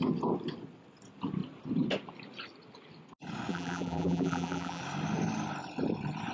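Heavy multi-axle trucks on a muddy, potholed dirt road: irregular squelching and splashing of tyres through mud and puddles, then from about three and a half seconds in, a steady diesel engine running under load with tyres grinding over the dirt track.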